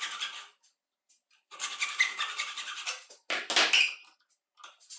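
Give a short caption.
Hacksaw cutting through a PVC pipe fitting in several runs of quick strokes with short pauses, with a few light knocks of handling in between. In the last stretch a cut PVC ring is rubbed on sandpaper by hand in steady bursts, smoothing its cut edge.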